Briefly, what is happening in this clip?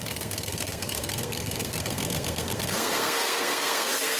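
Drag race car engines: a loud rumbling idle.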